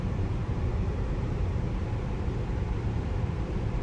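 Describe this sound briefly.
Steady low road and tyre rumble with wind noise inside a Ford Mustang Mach-E cruising at highway speed, about 67 mph, the climate fans running on max AC underneath.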